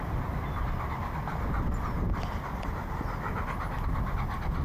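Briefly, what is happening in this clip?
A dog panting.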